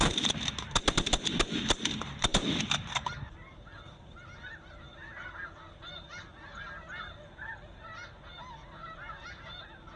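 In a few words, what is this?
shotgun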